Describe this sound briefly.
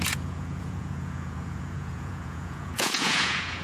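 Colt AR-15 carbine being loaded.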